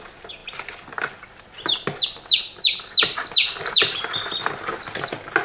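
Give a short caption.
Day-old chicken chicks peeping.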